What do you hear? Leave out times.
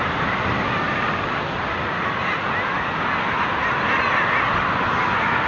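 A dense colony of common guillemots calling on a breeding ledge, many overlapping calls merging into one steady mass of sound.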